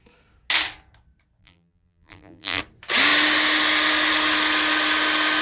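Small impact driver backing out scooter variator-cover screws. It runs freely without hammering, because the screws are already loose and give no resistance. One run stops shortly after the start, two brief blips follow, and then a steady run of nearly three seconds with a high whine fills the second half.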